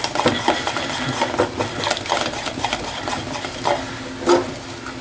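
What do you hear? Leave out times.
Wooden spoon stirring a thick, sticky melted marshmallow mixture in a stainless steel pot: soft, irregular scrapes and light knocks of the spoon against the pot.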